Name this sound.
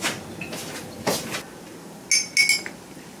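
dishes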